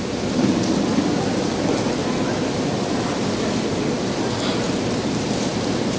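Steady, rain-like rustling from a congregation leafing through their Bibles to find the announced verse.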